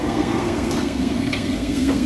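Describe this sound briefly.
A perforated metal ladle stirring gulab jamun in sugar syrup: liquid sloshing with a few sharp clinks of metal against the pan, over a steady low background noise.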